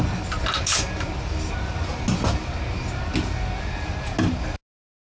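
Workbench handling sounds: scattered knocks and clicks of tools, a plastic jar and wood pieces being picked up and set down, the loudest knock near the end, with a short sharp hiss about half a second in. A low steady hum runs underneath, and the sound cuts off abruptly to silence about four and a half seconds in.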